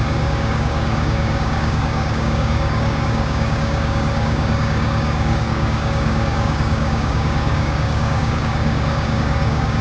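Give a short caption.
A steady low mechanical hum with several constant tones, unchanging throughout.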